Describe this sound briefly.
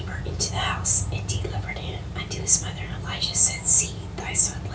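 Soft, close whispering of someone reading aloud, in short phrases with pauses, the s sounds crisp and hissing.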